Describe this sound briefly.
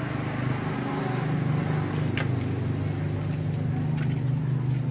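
A steady low mechanical hum throughout, with a few faint clicks and scrapes from puppies licking and nosing at a plastic food plate.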